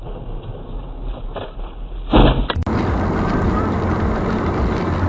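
A sudden loud bang from a car collision about two seconds in, then steady road and engine noise of a car driving on a snowy road, heard from inside the car.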